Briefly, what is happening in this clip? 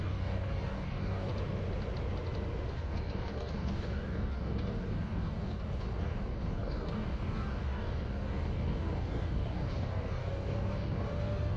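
Motorcycle on the move: a steady low rumble, with the engine note faintly rising and falling as the revs change.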